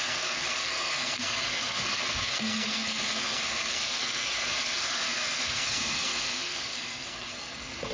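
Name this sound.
frying pan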